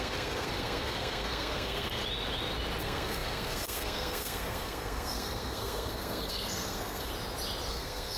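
Ambient noise under a train shed: a steady low rumble, with small birds chirping from about four and a half seconds in.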